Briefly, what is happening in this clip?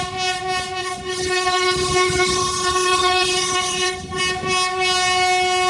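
Electric locomotive's horn blowing as the train pulls out of the station.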